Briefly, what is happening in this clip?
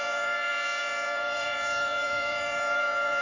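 Federal Signal 3T22A three-tone rotating siren sounding a steady chord at full speed, its pitch holding level.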